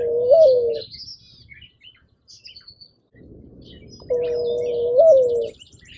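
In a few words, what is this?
mourning dove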